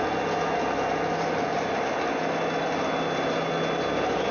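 Elevator traction hoist machine running steadily, its motor and drive sheave humming. Near the end comes a sudden sharp clunk as the speed governor trips the safety gear to lock the car, which means the safety device worked properly.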